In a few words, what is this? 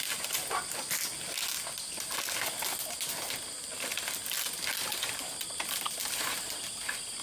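palm leaves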